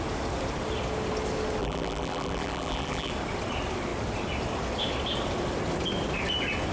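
Steady rush of flowing stream water, with a few short high bird chirps now and then.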